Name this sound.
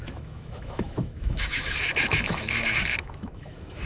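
fishing reel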